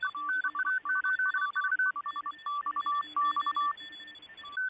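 A warbling two-tone data signal from a radio, switching rapidly between a lower and a higher pitch over receiver hiss. Near the end the hiss cuts off suddenly, leaving a few short bursts of the higher tone.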